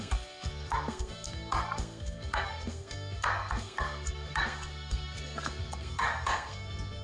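Wooden pestle pounding shallots and green onions in a stone mortar: a run of sharp knocks, roughly one a second and a few louder than the rest.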